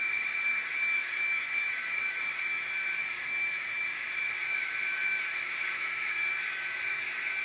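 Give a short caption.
ESU sound decoders in N scale model diesel locomotives playing a steady diesel engine drone with a high whine through their tiny speakers, thin and without bass.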